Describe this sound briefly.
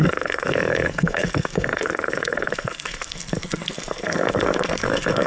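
Underwater sound picked up through a camera housing.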